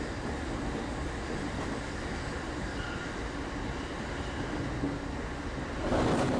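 Joban Line 15-car commuter train running, heard inside a passenger car as a steady rumble and rush of wheels and track. About five and a half seconds in there is a brief louder rush.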